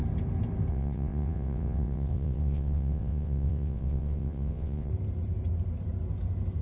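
Cabin noise of an Airbus A321-200 rolling out on the runway after landing, ground spoilers deployed: a loud, steady, deep rumble from engines and wheels, with a steady hum over it and a few faint clicks.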